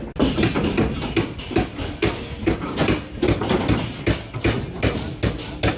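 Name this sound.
hammer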